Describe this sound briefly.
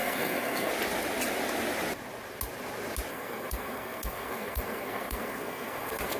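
Steady rush of flowing water.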